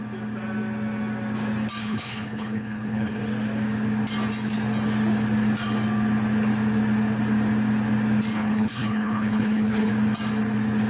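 Hibachi chef's metal spatula and fork clanking and tapping against each other and the steel griddle in short rattling clusters every couple of seconds, over a steady low hum.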